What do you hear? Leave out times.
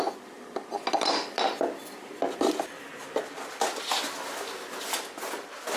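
Wooden spokes clattering and knocking against each other as they are handled in a cardboard box.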